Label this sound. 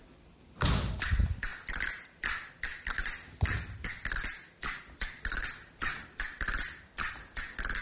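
stamps and claps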